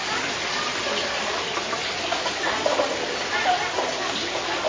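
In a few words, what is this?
fountain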